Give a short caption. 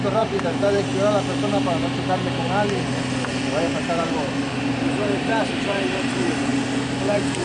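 Men's voices talking throughout, over a steady low mechanical hum.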